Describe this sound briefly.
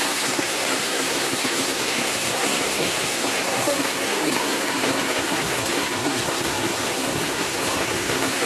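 Shallow mountain creek running down bare rock slabs, a steady rush of water.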